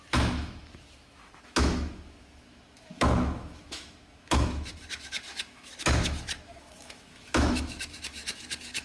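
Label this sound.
thud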